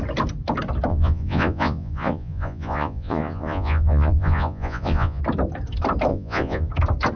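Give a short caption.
Small waves lapping and slapping against the wooden hull of a sailing skiff under way, an irregular run of many small splashes and knocks over a low rumble.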